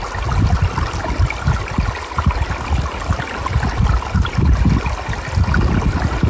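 A few footsteps on a stony trail right at the start, then wind buffeting the microphone in uneven gusts, with a faint trickle of water from a small stream.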